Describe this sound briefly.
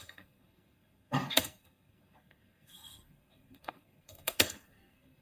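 Computer mouse and keyboard clicking.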